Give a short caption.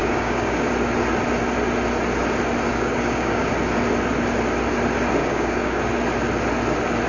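Onboard running sound of a Meitetsu 6500 series electric train in motor car Mo 6461: a steady rumble of wheels and running gear with a constant hum, at an even cruising speed.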